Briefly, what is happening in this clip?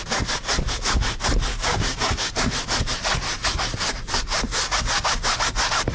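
Microfiber towel rubbing and twisting against a car's fabric headliner to work in dry upholstery foam, in a rapid run of short scrubbing strokes.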